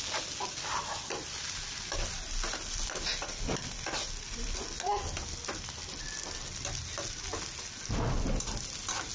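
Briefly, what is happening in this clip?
Spatula stirring and pressing mashed potato bharta in a frying pan on the heat, with repeated scrapes and taps against the pan over a steady frying sizzle.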